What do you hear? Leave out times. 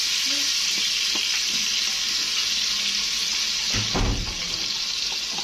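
Chopped garlic sizzling in hot oil in an Instant Pot's stainless steel inner pot on sauté mode, a steady frying hiss, while a wooden spoon stirs it.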